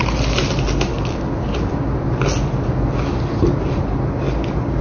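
Crunchy bites into raw bitter melon, then chewing, with crisp crackles in the first second and again about two and a half seconds in. A short low knock comes a little past halfway, over a steady low hum.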